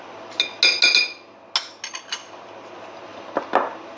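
Spoon clinking against a glass mixing bowl: several sharp clinks with a brief ring, bunched about a second in and again near the end, as spoonfuls of flour are knocked into cake batter.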